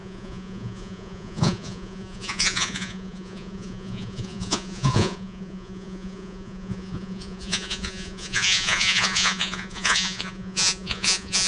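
Aerosol spray paint can sprayed in short hissing bursts: a brief one about two and a half seconds in, a choppy run past the middle and rapid quick spritzes near the end. Metal spray cans knock as they are picked up and set down, the loudest about four and a half seconds in, over a steady low hum.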